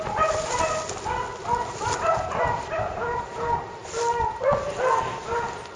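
A pack of beagles baying as they run a trail: many short, overlapping calls at different pitches from several hounds at once.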